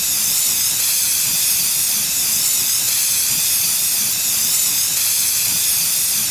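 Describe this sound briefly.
Aerosol spray paint can spraying with a steady hiss. It is broken a few times by short gaps.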